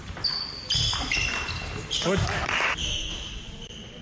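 Table tennis hall sounds: a few sharp ball clicks and short high-pitched squeaks of shoes on the sports-hall floor, with a voice saying 'Gut' about two seconds in.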